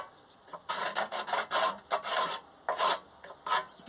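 A marking pencil scratching across a rusty steel plate in short back-and-forth strokes, drawing a line along a steel square: about eight rasping strokes in a row.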